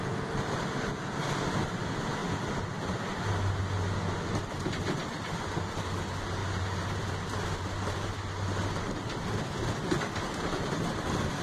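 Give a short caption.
Inside a moving transit bus: steady road and tyre noise on wet pavement, with the engine's low hum coming and going.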